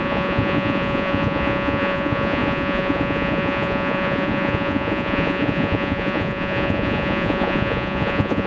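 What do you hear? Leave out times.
Motorcycle engine running at a steady highway cruise, a constant hum of unchanging pitch, with heavy wind and road noise over it.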